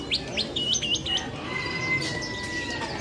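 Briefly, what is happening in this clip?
Caged songbirds singing: a fast run of sharp chirps and short rising notes.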